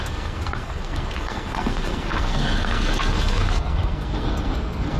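Wind rumbling on the microphone with irregular clicks and knocks from a mud-caked gravel bike moving over rough, muddy ground. A louder hiss builds in the middle and cuts off suddenly just before the end.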